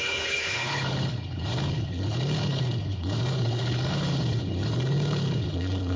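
Off-road rock-crawler buggy engine revving up and down again and again, about once every second and a half, as it works up a rocky climb. It is loud throughout, with a higher, steadier engine note in the first second.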